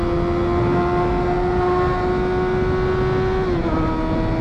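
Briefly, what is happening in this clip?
Motorcycle engine running while riding, over a steady rush of noise.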